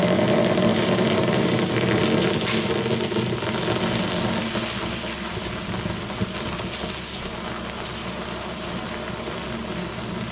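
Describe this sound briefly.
Firecrackers fizzing and hissing as they burn under a red-hot metal cube.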